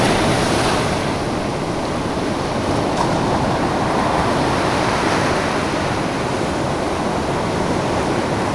Sound effects > Natural elements and explosions
Waipatiki Beach 24 August 2025 Tascam dr100mk3 2
I recorded this sound at Waipatiki Beach in New Zealand, using my Tascam Dr100 Mk3. It was quite a windy day, so even though I had my wind protector on some of the audio sounds unstable. However overall I believe it is still a great sound.